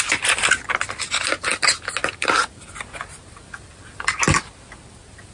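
Small cardboard product carton being opened by hand: a quick run of scratchy clicks and rustles of card for about three seconds, then one louder rustle a little past halfway as the tube is pulled out.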